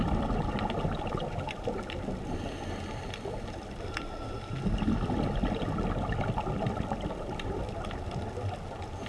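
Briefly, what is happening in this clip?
Underwater sound picked up by a camera filming on the seabed.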